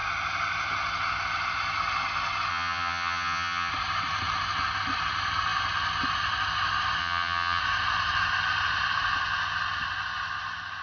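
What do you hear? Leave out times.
OO-gauge model diesel locomotives, a Class 08 shunter and a Class 55 Deltic, running along the layout: a steady mechanical running hum that slowly grows louder.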